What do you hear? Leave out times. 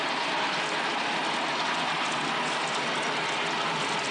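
Three-strand rope twisting machine running, its spinning bobbin carrier and gearing making a loud, steady mechanical clatter of rapid ticks.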